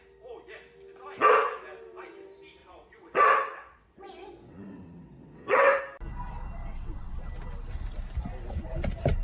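A dog barking three loud, sharp barks about two seconds apart, over the quieter sound of a television. From about six seconds in, a steady low rumble of a car cabin.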